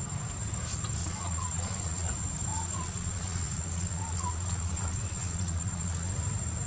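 Outdoor ambience: a steady high-pitched insect drone over a low rumble, with a few faint short chirps scattered through it.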